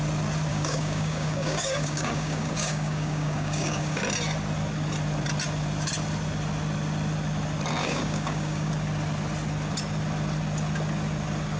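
Large diesel engine of heavy equipment running steadily at an even pitch, with occasional short knocks over it.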